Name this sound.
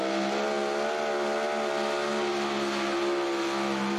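truck engine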